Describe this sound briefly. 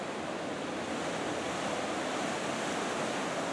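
Ocean surf from a head-to-shoulder-high typhoon swell breaking steadily, a continuous wash of whitewater that swells louder a few times.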